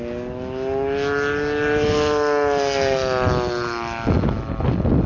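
Single-cylinder two-stroke DLE 30cc petrol engine of a radio-controlled Focke-Wulf Fw 190A model aircraft in flight, its propeller note rising in pitch and growing louder to a peak about two seconds in, then easing down. About four seconds in, gusts of wind buffeting the microphone rise up and drown out the engine.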